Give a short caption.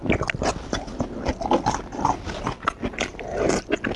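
Close-miked eating sounds: biting into and chewing braised lamb intestine, a continuous stream of wet mouth clicks and smacks.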